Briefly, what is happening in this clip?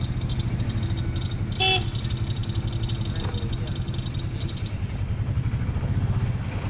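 Auto-rickshaw engine running steadily with a low putter during a ride through town traffic.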